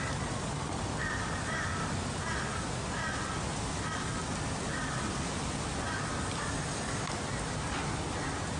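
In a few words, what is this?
bird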